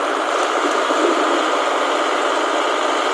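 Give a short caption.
Tractor engine running.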